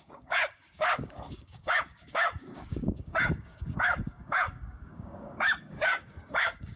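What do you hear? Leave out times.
Small dog barking at horses in quick volleys of short, sharp barks, with brief pauses between volleys.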